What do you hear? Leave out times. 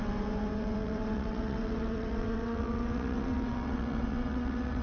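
Kawasaki Z800's inline-four engine through an Akrapovic exhaust, pulling under load at speed. Its note climbs slowly.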